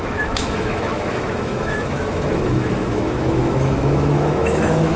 essen hbf - rolltreppe, ausgang hachestr.
rolltreppe, ausgang hachestr.